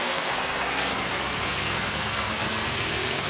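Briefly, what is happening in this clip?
Several trackday cars accelerating past one after another out of a corner, their engine notes rising in pitch as they pull away, over a constant hiss of tyre and wind noise.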